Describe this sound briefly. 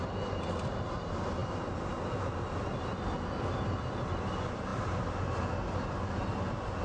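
Motor vehicle running with steady road and engine noise and a low hum, unchanging throughout.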